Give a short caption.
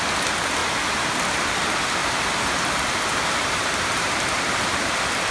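Steady rain falling on a leafy garden: an even hiss that holds level throughout, with a few faint drop ticks.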